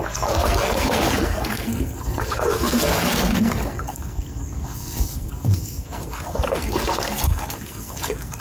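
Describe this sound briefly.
Canoe paddle strokes: the blade dipping and pulling through the water.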